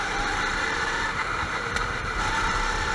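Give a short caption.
Several go-kart engines racing, their pitch repeatedly climbing under throttle and dropping off as the karts brake for corners, with the engine notes overlapping. A few brief sharp knocks stand out above them.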